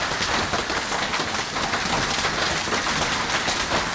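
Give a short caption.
Hailstones and heavy rain pelting down.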